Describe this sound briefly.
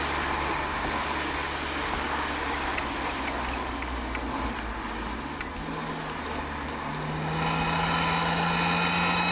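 Toyota Altezza's 1G-FE straight-six running through an Apexi aftermarket exhaust at steady cruising speed, heard from right at the rear bumper with tyre and road noise underneath. The note climbs slowly.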